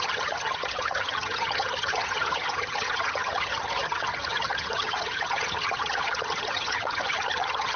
乾溪, 成功里, Puli Township - Small streams
Stream sound
Zoom H2n MS+ XY